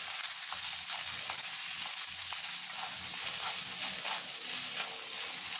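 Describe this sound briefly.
Cooked rice frying in a pan, a steady sizzle with small clicks and scrapes of wooden chopsticks stirring it against the pan.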